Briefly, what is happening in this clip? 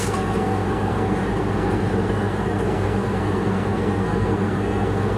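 Steady hum inside an electric locomotive's cab, with several steady tones from its running equipment.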